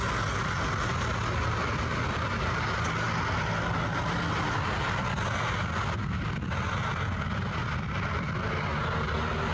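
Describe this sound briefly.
Boeing 767-300 freighter's twin GE CF6 turbofan engines running at taxi power as the jet taxis, a steady rumbling hiss that holds level throughout.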